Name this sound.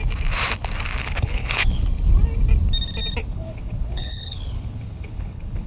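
digging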